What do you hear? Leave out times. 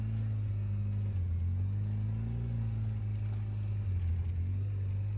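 Quad (ATV) engine running at low speed, its pitch stepping up and down again and again with the throttle.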